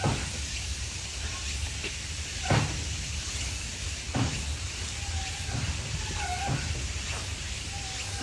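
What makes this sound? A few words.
monkey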